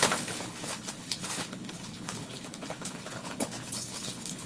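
Paper and plastic packaging of a present rustling and crinkling as hands work to open it, with a louder rustle right at the start and scattered small clicks.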